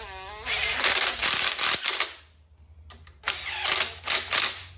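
Cordless impact wrench snugging engine main bearing cap bolts: the motor whines up briefly, then hammers in two bursts of rapid impacts about a second long each, the second starting about three seconds in. The bolts are only being nipped up by hand-started feel, not yet torqued to spec.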